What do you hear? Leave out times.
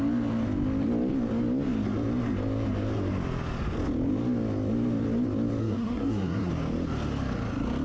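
Motocross bike engine revving hard under load, its pitch climbing and dropping over and over with throttle and gear changes.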